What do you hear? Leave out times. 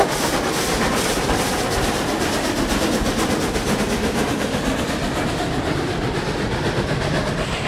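Double-headed narrow-gauge steam train led by a 4-6-0 oil-burning locomotive approaching a road grade crossing, with steady exhaust and running noise.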